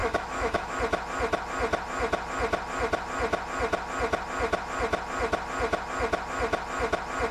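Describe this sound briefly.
A Toyota 86's engine being turned over on its starter without catching.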